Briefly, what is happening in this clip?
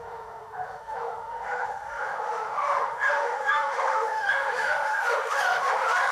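A pack of foxhounds in full cry, many voices baying and yelping over one another as they give tongue on a fox's scent.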